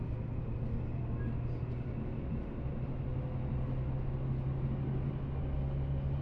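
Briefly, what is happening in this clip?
Tobu 10000 series field-chopper-controlled electric train heard from inside the passenger car as it accelerates. The traction motor and gear whine rises steadily in pitch over the rumble of the wheels on the rails, which grows slowly louder.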